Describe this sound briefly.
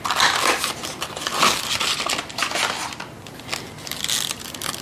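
Plastic packaging of an NVMe SSD being torn open and handled: crinkling and tearing, with several sharp clicks and snaps.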